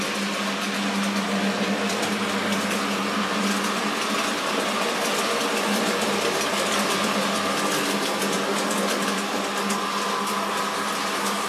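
N-gauge model train running on the layout track: a steady motor hum with fine, rapid ticking from the wheels on the rails.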